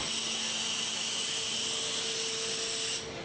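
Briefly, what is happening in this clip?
Assembly-line machinery noise.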